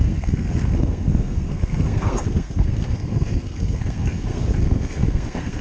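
Mountain bike riding fast down a rough dirt trail: a constant rumble and clatter from the tyres and the bike over the ground, with wind buffeting the microphone.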